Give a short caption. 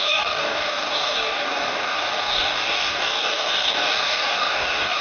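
Racing go-kart driven at speed, heard from a camera mounted on the kart: a steady mechanical whine and rattle from the drivetrain, with a few small clicks.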